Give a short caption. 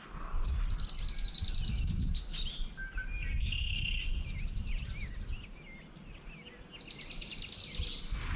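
Songbirds singing in the distance.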